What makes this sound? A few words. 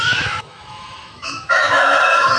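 rooster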